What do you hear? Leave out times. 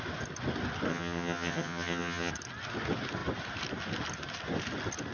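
Steady engine and road noise of a vehicle travelling at speed, heard from inside the cabin, with wind and scattered small clicks and rattles.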